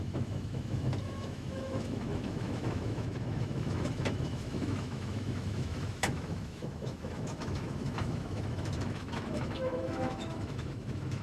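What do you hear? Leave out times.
LMS Princess Coronation class 4-6-2 steam locomotive Duchess of Hamilton moving off slowly in reverse, heard from its cab. A low rumble runs under repeated clanks and the click of wheels over rail joints.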